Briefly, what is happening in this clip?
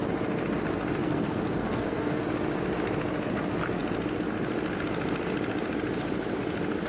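The cruise ship Guntû's engines running as it sails past: a steady low hum with a few level tones that slowly fades as the ship moves away.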